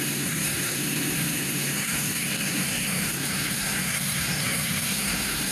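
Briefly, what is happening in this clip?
Strong jet of water from a hose spraying onto dry ploughed soil, a steady hiss, over a steady low hum.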